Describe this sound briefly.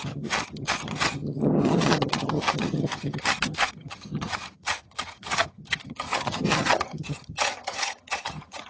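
Hammer blows on steel, struck again and again in quick succession, driving worn ball bearings off the rotor shaft and end bell of a 10 hp three-phase electric motor.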